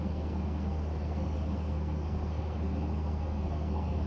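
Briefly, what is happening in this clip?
New Idea Uni-System 801 combine power unit running steadily under load while its unloading auger pours shelled corn into a gravity wagon.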